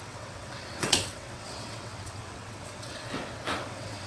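Small handling noises from potting by hand: one sharp click about a second in and two softer ticks later, over a low steady hum.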